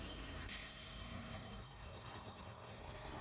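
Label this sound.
dump truck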